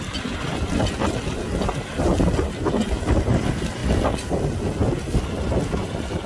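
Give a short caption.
Kubota tractor's diesel engine running steadily under load while plowing, with wind buffeting the microphone.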